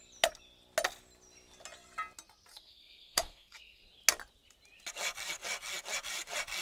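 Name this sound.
wood knocking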